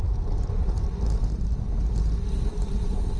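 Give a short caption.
Wind buffeting the microphone of a GoPro on a bicycle being ridden in a criterium race: a steady, loud, low roar.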